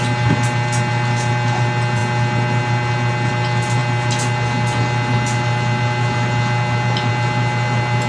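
Steady electrical hum with several fixed tones, unchanging throughout, with a few faint clicks scattered over it.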